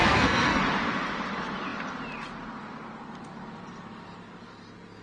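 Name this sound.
vehicle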